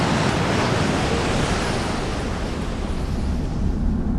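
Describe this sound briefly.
Rushing noise of wind and sea, swelling and easing in slow waves.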